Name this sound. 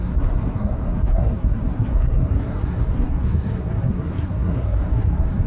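ambient noise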